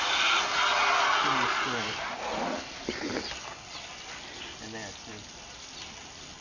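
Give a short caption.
Garden hose spray nozzle hissing as its jet of water beats on the car's roof, glass and rear window louvers.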